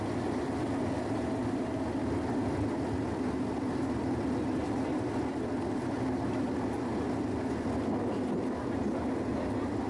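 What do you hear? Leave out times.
Vintage Triangel railcar heard from inside its cab, running along the track.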